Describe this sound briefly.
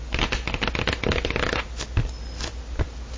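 Long acrylic nails tapping and scratching on a shrink-wrapped vinyl LP sleeve, in irregular crisp taps, some in quick clusters.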